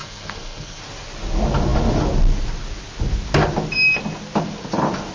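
Elevator landing door being opened at a stop: a click, a rumble as the door moves, then a sharp clack and a few knocks from the door and its latch, with a short beep about four seconds in.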